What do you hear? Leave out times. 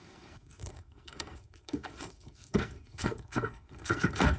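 Irregular small clicks, taps and rustles.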